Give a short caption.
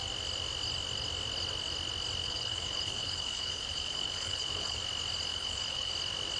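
A dense chorus of crickets and other insects trilling without a break: one steady high-pitched tone with higher shimmering layers above it, over a low rumble of wind on the microphone.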